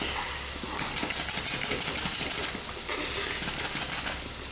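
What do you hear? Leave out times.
Small seasoning shaker shaken hard.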